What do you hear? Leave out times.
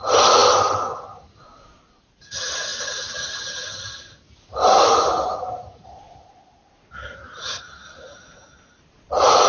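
A woman breathing hard through her nose into hands cupped over her face, a yoga breathing exercise.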